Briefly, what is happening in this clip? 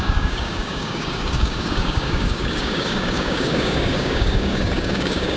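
AgustaWestland AW101 Merlin helicopter running on the ground during start-up, its turboshaft engines and turning main rotor making a loud steady noise.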